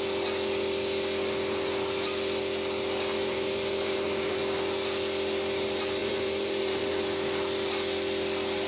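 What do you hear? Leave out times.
Ten-station paper collating machine running: a steady mechanical hum with several constant tones and a hiss of air as its feeders lift sheets from each station.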